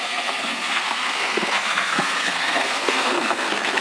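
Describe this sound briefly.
Plastic sled scraping over an icy paved driveway, growing louder as it slides closer.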